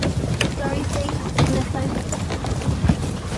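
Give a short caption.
People walking in rubber boots through grass, with irregular light knocks and rattles from a wheelbarrow being pushed and a plastic trough being carried.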